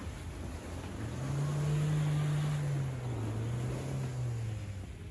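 Mahindra Thar SUV engine revving while off-roading. The revs climb about a second in and hold, dip briefly, rise again, then drop back near the end.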